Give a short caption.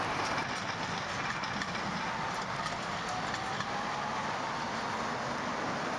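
Tatra trams running along the track: a steady rumble and rattle of steel wheels on rails, with clickety-clack over rail joints. A faint rising whine comes in late on.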